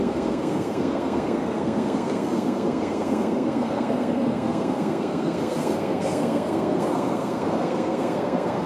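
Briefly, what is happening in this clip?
Metre-gauge car-carrying shuttle train rolling steadily past at close range, its wheels rumbling on the rails with occasional brief high squeaks and clicks.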